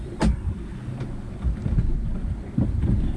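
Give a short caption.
Small 21-foot pilothouse boat under way: a steady low rumble of motor and rushing water, with wind buffeting the microphone.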